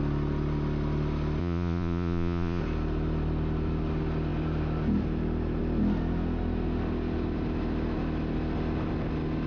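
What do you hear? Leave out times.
CFMOTO ATV engine running under way.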